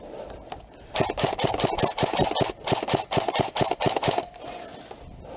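Airsoft gun firing a quick, regular string of about twenty shots, roughly six a second, for about three seconds starting a second in.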